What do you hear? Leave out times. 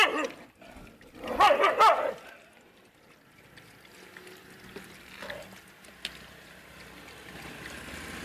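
Stray dogs lapping and licking chicken broth from a plastic tub, with wet slurping and small clicks of the plastic container throughout.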